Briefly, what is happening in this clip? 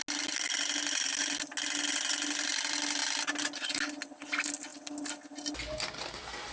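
Sewing machine stitching a seam in several runs.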